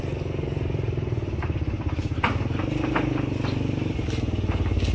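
A small engine running steadily at an even, fast pulse, with scattered light clicks and knocks over it.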